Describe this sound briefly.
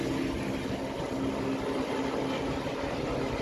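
Airbus H125 single-engine helicopter climbing away overhead just after take-off: a steady rotor and turbine sound with a low, even hum and no break.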